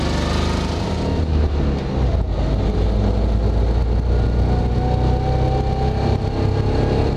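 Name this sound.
car engine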